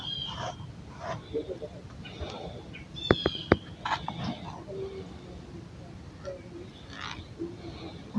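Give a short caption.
Mostly quiet.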